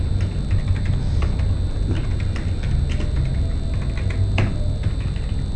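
Computer keyboard being typed on: quick, irregular runs of key clicks, over a faint steady hum.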